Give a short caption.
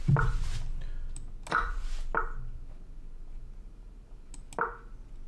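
Online chess board's move sounds: about eleven short, sharp taps at irregular intervals, some in quick pairs, as moves are played rapidly on both sides with little time left on the clocks.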